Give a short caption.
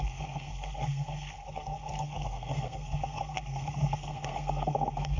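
Wind buffeting the microphone of a camera mounted on a small sailing dinghy, with water rushing and slapping along the hull as it sails fast through chop. The rumble surges and eases with the gusts.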